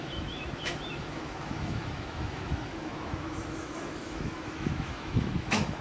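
Steady outdoor background hiss with a brief, wavering high chirp near the start and two sharp clicks, one about half a second in and one near the end.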